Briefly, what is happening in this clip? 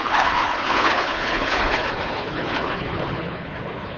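Formation of Blue Angels F/A-18 Hornet jets flying past.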